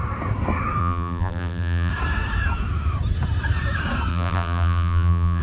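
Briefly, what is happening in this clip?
Speckled Sussex rooster crowing in several long, drawn-out, strange-sounding calls, the really funny sounds the breed makes.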